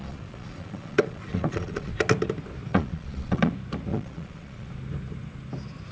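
Handling noise of electrical cable being worked and pushed through a wooden frame: a run of sharp clicks, taps and rustles between about one and four seconds in, over a steady low hum.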